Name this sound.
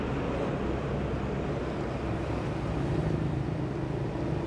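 traffic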